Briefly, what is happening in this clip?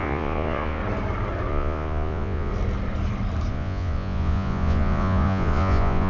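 Supermarine Spitfire Mk XIV's Rolls-Royce Griffon V12 engine in flight.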